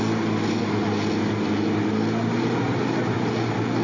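GAZ-69 off-roader's engine running at a steady drone while the vehicle works through a sticky bog.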